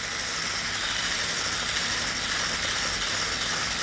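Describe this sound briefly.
Electric hand blender with a wire whisk attachment running steadily at a raised speed, whipping egg whites in a glass bowl towards stiff peaks.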